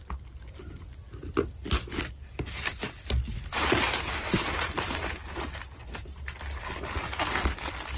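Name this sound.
tissue paper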